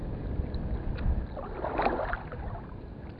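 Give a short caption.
Steady low outdoor rumble, as of wind on the microphone at the sea wall.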